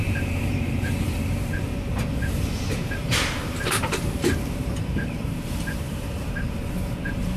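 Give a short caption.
Cabin running noise of a Hino S'elega highway coach moving slowly in city traffic.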